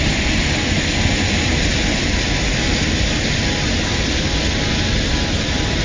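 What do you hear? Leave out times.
Steady rushing of a waterfall's falling water, an even hiss over a deep rumble.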